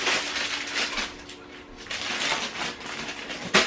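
Crinkling and rustling of plastic food packaging as groceries are handled and unpacked, with a sharp knock near the end.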